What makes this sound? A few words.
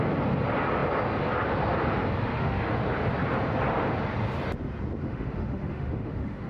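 jet airliner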